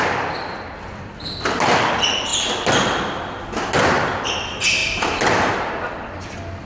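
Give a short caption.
Squash rally.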